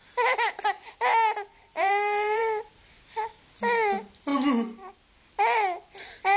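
Baby babbling in a string of short, high-pitched vocal sounds, with one longer held sound about one and a half seconds in.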